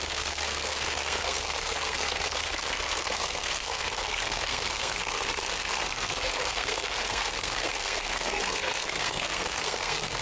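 Studio audience applauding steadily, a dense even clatter of many hands, fading out at the very end.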